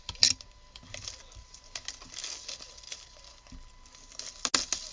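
A trading-card hobby box being opened by hand: wrapping and cardboard crinkle and tear, with sharp snaps about half a second in and again near the end.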